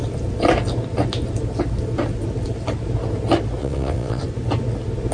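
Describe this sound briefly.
Close-miked chewing and biting of karaage (Japanese fried chicken) dressed with mentaiko mayonnaise.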